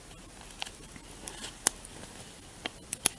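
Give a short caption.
Wood fire crackling and popping: irregular sharp snaps, some loud, scattered through the whole stretch over a soft hiss.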